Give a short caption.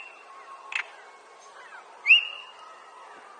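European stonechat calling: short clear whistled notes mixed with hard ticking clicks, the bird's typical alarm call.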